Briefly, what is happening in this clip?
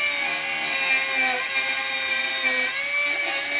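Angle grinder with a cut-off disc cutting through a steel threaded rod held in a vise: a steady high whine over the hiss of the cut.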